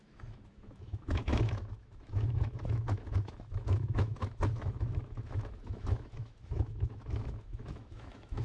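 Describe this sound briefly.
A bicycle rattling and knocking as it is ridden over rough ground, with irregular sharp knocks over a steady low rumble.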